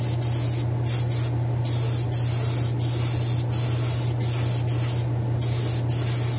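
Airbrush spraying paint, a steady hiss broken by about a dozen brief pauses as the trigger is let off and pressed again, over a steady low hum.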